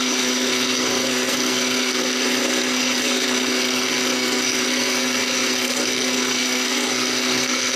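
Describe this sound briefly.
Benchtop mini mill running steadily, its roughing end mill cutting into an aluminum block. The spindle whine holds one pitch over a rough cutting noise.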